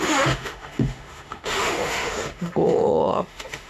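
Zipper on a fabric-covered hard carrying case being run open in rasping pulls, with a sharp click about a second in. A short low vocal sound comes about three seconds in.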